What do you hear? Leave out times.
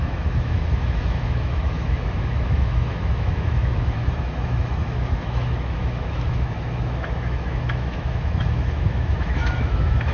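Construction-site diesel engine running steadily with a low, even rumble.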